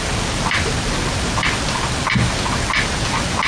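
Five light clicks from the hard plastic of a toy jet shifting in the hand, spaced somewhat unevenly about two-thirds of a second apart.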